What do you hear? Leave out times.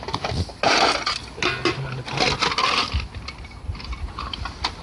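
Rummaging in a fabric fishing-tackle bag: rustling, with hard plastic tackle boxes knocking and clicking as they are lifted out and opened, and small items rattling inside them.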